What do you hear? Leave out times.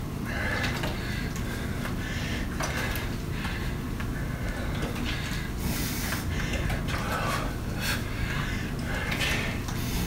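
A man breathing hard, with short forceful breaths through the nose, as he works through squat upright rows with gallon jugs. Under it is a faint steady room hum.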